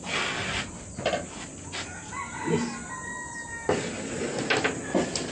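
Chickens and a rooster crowing in the background, with a few sharp clicks in the second half from pool balls being struck and knocking together.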